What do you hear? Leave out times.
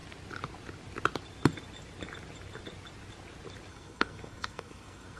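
Cats chewing dry kibble: irregular sharp crunches.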